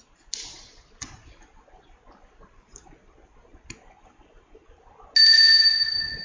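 A few faint clicks, then a small altar bell struck once about four and a half seconds in, ringing bright and fading away over about a second and a half. At Mass it marks the priest's communion from the chalice.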